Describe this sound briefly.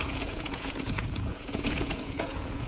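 Mountain bike riding on a dirt singletrack: wind buffeting the microphone over the rumble of knobby tyres on dirt, with frequent rattling clicks and knocks from the bike.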